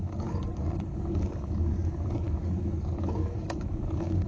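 Wind rushing over the microphone of a camera on a road bike riding at speed, a steady low rumble. A single sharp click comes about three and a half seconds in.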